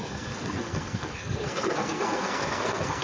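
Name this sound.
fish splashing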